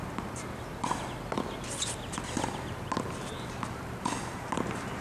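Tennis ball being hit with a racquet against a practice wall: a rally of sharp pops from the strikes, the rebounds off the wall and the bounces on the hard court, roughly two a second from about a second in.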